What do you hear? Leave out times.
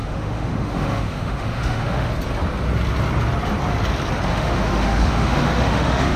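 Engines of large buses running as they pull away close by, over steady traffic noise.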